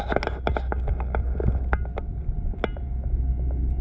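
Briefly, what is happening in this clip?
Wind buffeting the handlebar-mounted camera's microphone: a steady low rumble.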